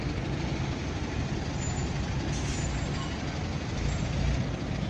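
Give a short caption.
Traffic driving slowly through a flooded street: a steady wash of tyres through water and running engines.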